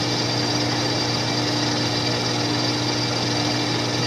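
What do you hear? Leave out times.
Drill press running, its twist bit cutting through 1/8-inch steel plate.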